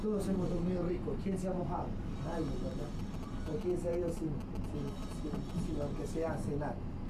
Santa Fe, Bogotá, Colombia - People on the bus
Práctica común sobre todo en las grandes ciudades de Colombia para conseguir dinero.(resistencia).
Vereda Dindal, Distrito Capital de Bogotá, Colombia, May 2013